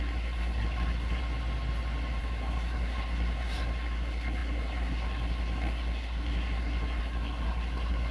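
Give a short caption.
Caterpillar C7 diesel engine of a Chevrolet C8500 truck running steadily.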